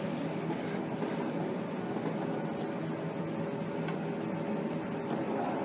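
Steady hum of a running multi-spindle drilling and dowel insertion machine's electric motors, with a few faint clicks and knocks.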